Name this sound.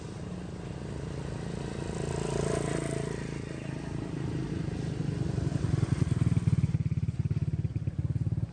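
motorcycle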